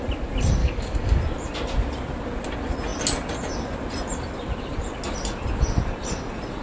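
Light clicks and low knocks from bonsai wire and tools being handled on a tree, with small birds chirping in the background.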